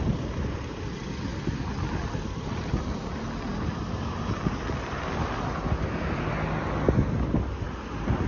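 Wind buffeting the microphone over street traffic, growing louder for a moment about five and a half seconds in as a vehicle passes.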